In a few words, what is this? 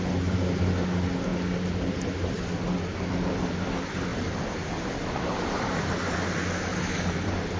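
ocean waves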